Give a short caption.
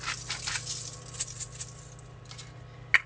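Hands working at a foil-lined tray of oiled asparagus.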